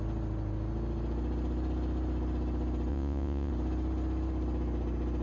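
Yamaha Attak snowmobile's four-cylinder four-stroke engine idling steadily, its note deepening about a second in. It is switched off and cuts out abruptly at the very end. It runs smoothly: "runs good."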